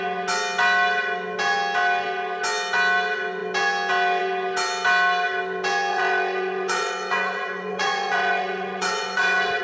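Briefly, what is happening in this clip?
Church bells ringing a death knell (glas), heard close up in the belfry.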